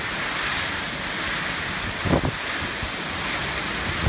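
Typhoon wind blowing hard through trees and palms in heavy rain: a dense, steady rushing, with wind buffeting the microphone. Two brief low thumps stand out, about two seconds in and near the end.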